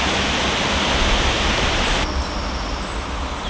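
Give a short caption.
Outdoor ambience.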